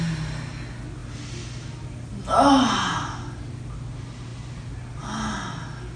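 A woman breathes out in a loud voiced sigh about two and a half seconds in, as her spine is pulled back into an assisted backbend stretch, then gives a softer breath near the end. A low steady hum lies underneath.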